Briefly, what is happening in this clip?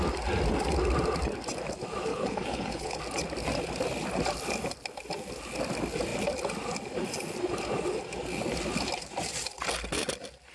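Cyclocross bike ridden hard over rough grass and dirt, heard from a camera mounted on the bike: steady rattling of the bike and tyre noise, with stretches of low rumble on the microphone.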